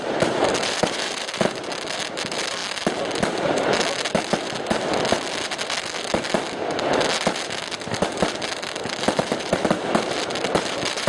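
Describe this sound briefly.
Fireworks display: a dense, unbroken barrage of bangs and crackling firecrackers.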